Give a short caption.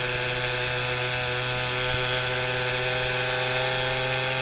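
Goped scooter's small motor running steadily under way.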